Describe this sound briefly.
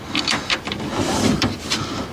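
Small metal hardware clinking as it is picked from and set back in a shallow metal dish, with taps of a plywood board being shifted on an aluminum boat seat.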